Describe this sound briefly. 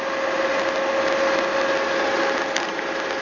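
Diesel snow groomer running steadily under way, heard from inside its cab: an even engine drone with a constant whine, and a few small ticks and rattles.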